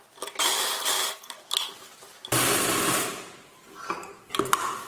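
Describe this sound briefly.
Sewing machine stitching a seam in two short runs.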